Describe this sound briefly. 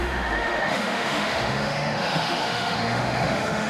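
Engine sound of a toy dump truck: a steady running rumble with hiss over it.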